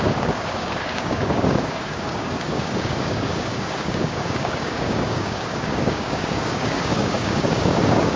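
Wind buffeting the microphone of a 360 camera on a cyclist descending at speed, mixed with the rumble of bicycle tyres rolling on a gravel road. The rush is steady with gusts.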